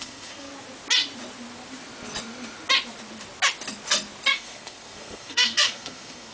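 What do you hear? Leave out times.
Aviary finches, zebra finches among them, calling.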